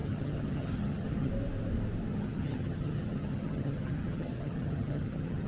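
Steady low electrical hum of a grocery store's refrigeration units.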